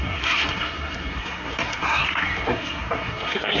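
Low rumble of wind and handling noise on a handheld phone microphone outdoors, with two sharp clicks a little under halfway through. A man's voice starts near the end.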